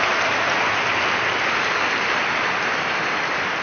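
A crowd applauding: steady clapping from many hands.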